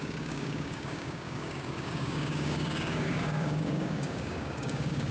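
Diesel dump truck engine running and revving up, getting louder from about two seconds in and easing off near four seconds, as the emptied tipper bed comes down and the truck pulls away over gravel.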